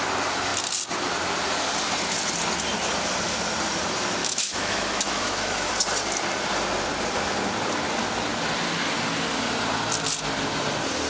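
Motor-driven meat-grinder-type sambal pecel grinder running steadily, its belt and pulley turning as fried peanuts are crushed through the screw and plate. The noise is even throughout, with a few very brief breaks.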